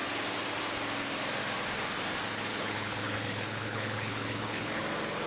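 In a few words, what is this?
car engine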